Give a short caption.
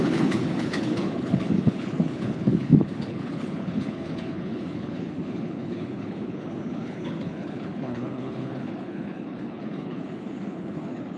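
An R143 subway train pulling out on elevated track.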